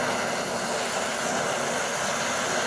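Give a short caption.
Handheld gas torch burner on a cassette gas canister, hissing steadily as its flame is held on the kindling to light it.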